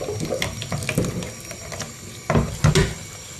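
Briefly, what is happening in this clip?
Kitchen tap water running into a sink and splashing over raw fish steaks in a stainless steel colander as they are rinsed, with several knocks and clatters.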